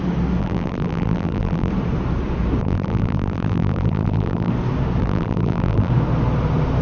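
Steady rush of a flowing river, with low wind noise on the microphone.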